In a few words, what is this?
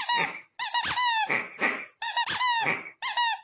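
rubber duck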